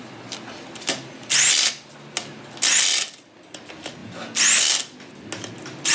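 A power tool run in four short bursts of about half a second each, each with a faint rising whine, with clicks of metal tools being handled in between. Near the end a low steady running sound starts.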